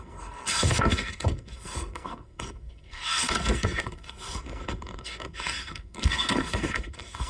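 Glossy photobook pages turned by hand three times, each turn a crisp rustle of stiff paper with a sharp snap.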